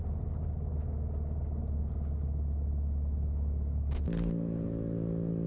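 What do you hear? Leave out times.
Motorcycle engine running with wind rumble while riding, with a few light clicks.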